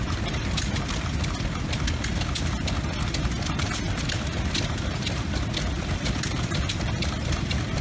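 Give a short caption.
Antique stationary engines running at a machinery display: a steady low rumble with many irregular sharp clicks and knocks over it.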